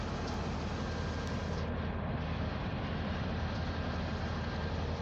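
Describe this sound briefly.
Diesel engine of a 2004 Blue Bird All American bus idling steadily, heard from the driver's seat, under the steady rush of its air conditioning blowing.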